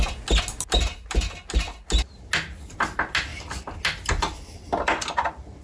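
Screwdriver turning the retaining screws through a door night-latch's mounting plate into the lock cylinder: small metal clicks and taps, evenly spaced about two or three a second for the first two seconds, then more scattered.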